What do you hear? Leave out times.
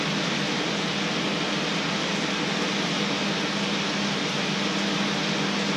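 Hot fat sizzling and bubbling steadily in a frying pan on the hob, with a constant low hum underneath.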